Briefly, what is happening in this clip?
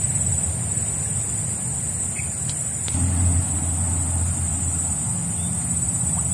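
Swamp insect chorus, a continuous high-pitched buzz that holds steady, over a low steady rumble.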